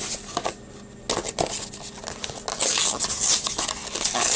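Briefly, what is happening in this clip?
Hockey card box wrapping and packs being torn open and crinkled by hand.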